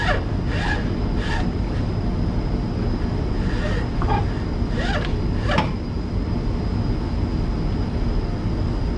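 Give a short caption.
Steady low rumble of an idling truck engine, under the swish and rustle of flatbed cargo straps being pulled and thrown over a pipe load.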